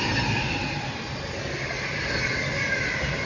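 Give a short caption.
Freight train passing at speed, its wagons rumbling over the rails.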